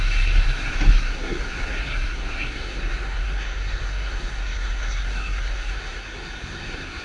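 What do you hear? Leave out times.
Motorcycle engine running at low speed in stop-and-go city traffic, with a steady low rumble of wind on the action camera's microphone and other traffic around.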